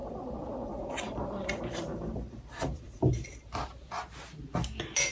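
Soft rustling of satin fabric being handled and smoothed, then a series of light clicks and taps as a steel ruler is laid down and shifted on the fabric and sewing table.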